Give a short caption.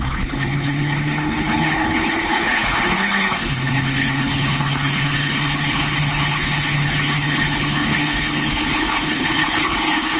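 Spec Racer Ford's four-cylinder engine heard from the cockpit while racing: held at steady high revs.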